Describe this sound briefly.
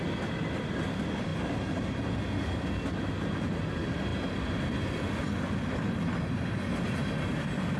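Freight cars of a mixed manifest train (tank cars, boxcars, hoppers) rolling past with a steady rumble and clatter of wheels on rail.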